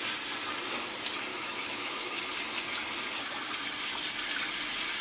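Handheld shower head spraying a steady stream of water, rinsing shampoo out of a small dog's wet fur around its face and head.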